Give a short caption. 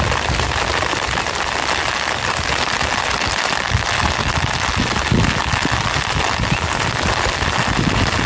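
Steady rain falling into shallow puddles and waterlogged grass, an even patter and hiss of drops hitting water.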